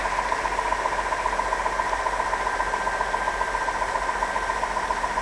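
MaK D25B diesel shunting locomotive rolling slowly along the track, its diesel engine running with a quick, even pulsing beat. A thin steady whine sounds over it and fades out about four and a half seconds in.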